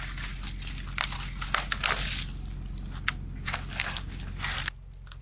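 Dry twigs and brushwood snapping and crackling as they are broken off and gathered by hand, in a dense run of sharp snaps that stops abruptly about four and a half seconds in.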